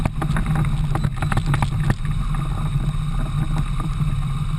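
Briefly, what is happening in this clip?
Steady drone of a small aircraft's engine and propeller.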